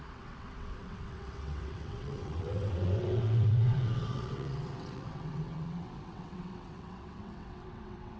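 Astra Ikarus 415T trolleybus pulling away from a stop and passing close by. Its electric drive whines, rising in pitch as it gathers speed, is loudest about three seconds in, then fades as it moves off.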